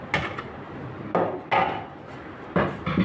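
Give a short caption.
Sharp knocks and clatters of a Ricoh MP 201 copier's plastic scanner frame and glass panel being handled and lifted during servicing.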